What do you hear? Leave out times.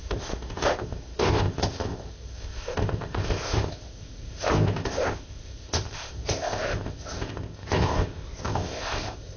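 Wooden spatula stirring and scraping a dry, crumbly halva mixture in a nonstick pan, in irregular strokes with sharp knocks against the pan.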